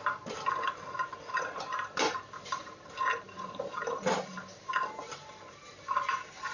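Cashews being dry-roasted in a kadhai, stirred with a spatula: the nuts rattle and slide and the spatula scrapes the pan, with irregular knocks. The sharpest knock comes about one and a half seconds in.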